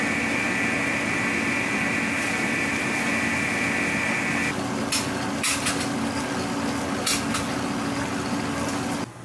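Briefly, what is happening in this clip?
Stainless stand mixer running steadily, its flat beater churning yellow batter in a steel bowl.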